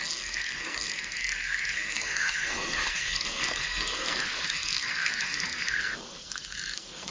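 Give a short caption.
Spinning fishing reel being cranked to reel in line, a steady whirring whine from its gears.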